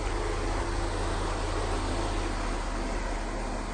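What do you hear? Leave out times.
Steady background room noise: an even hiss with a low hum underneath, unchanging throughout, with no distinct events.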